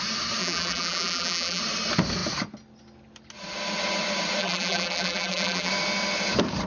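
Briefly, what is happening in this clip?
Cordless drill boring into a plastic kayak's gunnel, running in several steady runs separated by short pauses, with a brief start before one run.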